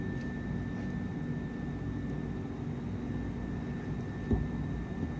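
Steady machine hum and hiss of workshop background noise, with a constant thin high whine, and a single knock about four seconds in.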